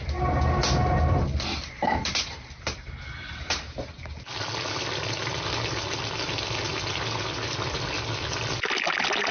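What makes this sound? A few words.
water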